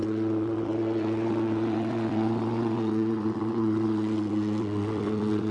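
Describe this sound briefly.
Makita DLM382 cordless lawn mower running at a steady speed while cutting grass: a constant motor-and-blade hum, with the hiss of grass being cut over it.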